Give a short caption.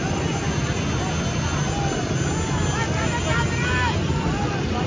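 Steady drone of many motorcycle engines and wind rushing past the microphone while riding in a crowded convoy, with repeated short shouts and whoops from the riders throughout.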